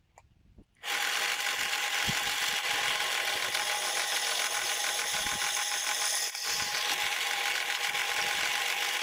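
Drill press switched on a little under a second in and running steadily, its twist bit drilling into a metal bar. The sound dips briefly about six seconds in.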